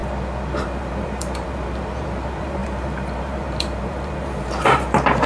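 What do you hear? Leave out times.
Small objects handled on a wooden workbench during soldering work: a few faint ticks.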